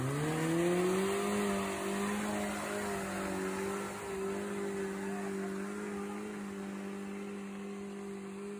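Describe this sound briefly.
Heavily modified Suzuki Samurai's engine held at high revs under load, a steady drone with a slight waver.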